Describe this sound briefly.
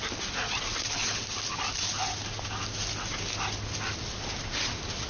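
German Shepherd dogs panting as they run about, with scattered rustling and footfalls in the grass.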